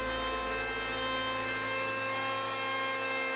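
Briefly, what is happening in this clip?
Electric hand planer, mounted upside down as a jointer, running with a steady motor whine while a board is fed across its cutter.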